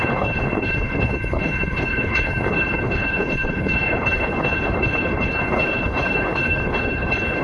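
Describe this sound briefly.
Level-crossing warning bell ringing steadily as a freight train approaches.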